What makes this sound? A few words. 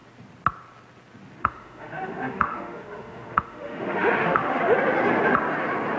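clock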